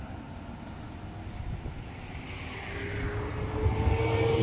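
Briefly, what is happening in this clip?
Trams running past on the street track, among them a Konstal 105Na pair, in two loud passes.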